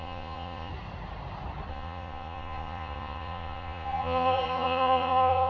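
Tasrail DQ-class diesel locomotive's horn sounding one blast of nearly two seconds, a steady chord of several tones, starting just under four and a half seconds in as the train approaches a level crossing. A steady low rumble runs underneath.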